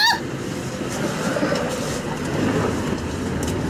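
Steady road and engine noise inside a moving car's cabin: an even low rumble with no distinct events.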